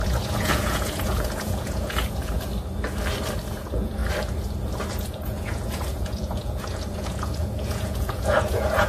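Red spoon stirring a thick, simmering cream sauce in a stainless skillet: soft, scattered scrapes and wet stirring sounds over a steady low hum.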